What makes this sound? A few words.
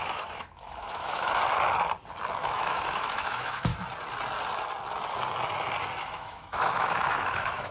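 toy RC car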